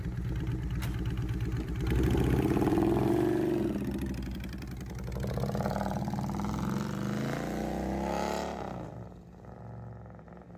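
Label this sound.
motorcycle engine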